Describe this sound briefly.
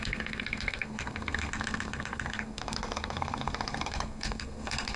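Plateless custom 60% mechanical keyboard with JWK Lilac linear switches and ePBT PBT keycaps, clacky keystrokes.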